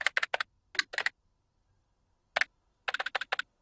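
Computer keyboard typing: short runs of quick keystrokes separated by pauses of up to about a second and a half.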